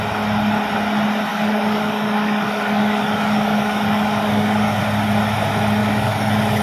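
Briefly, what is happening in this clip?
Caterpillar D6R XL bulldozer's diesel engine running steadily at working revs.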